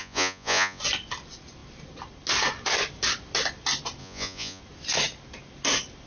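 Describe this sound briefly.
Tarot deck being shuffled by hand: an irregular run of short card flicks and slaps.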